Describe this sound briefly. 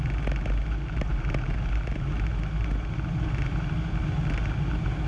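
Piper PA-25-235 Pawnee's 235 hp six-cylinder Lycoming engine and propeller running loud and steady, heard from inside the cockpit.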